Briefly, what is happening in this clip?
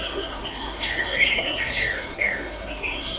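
Morning chorus of many birds singing at once: dense, overlapping chirps and quick whistled notes, with some lower calls underneath.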